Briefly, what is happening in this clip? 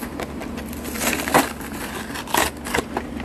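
Clear plastic blister pack of a Hot Wheels monster truck toy being pulled open by hand: scattered plastic crinkles and sharp cracks.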